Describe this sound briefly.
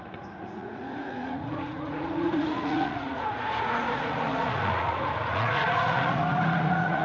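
Drift car engine revving up and falling back again and again, with tyres squealing as the car slides through the course.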